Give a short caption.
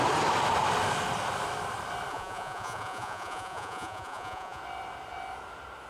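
E6 series Komachi shinkansen passing close at speed.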